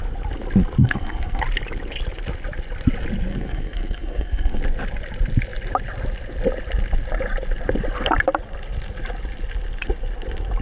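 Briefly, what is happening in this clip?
Seawater gurgling and bubbling, heard from a camera held underwater, with scattered sharp clicks.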